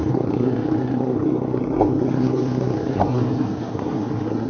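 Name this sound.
boat engine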